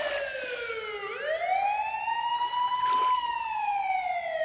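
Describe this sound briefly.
Police car siren wailing. The tone slides slowly down.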